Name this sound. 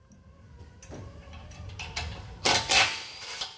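cordless power tool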